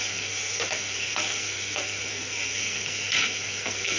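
Onion-tomato masala sizzling steadily in a frying pan as boiled potato chunks are slid in off a plastic cutting board, with a few light knocks, the loudest near the end.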